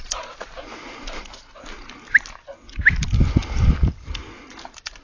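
Steps crunching on a gravel path under scattered small clicks. About two and three seconds in come two very short, sharp rising squeaks, a handler's attention sound to make the dog notice him. A low rumble follows at about three to four seconds.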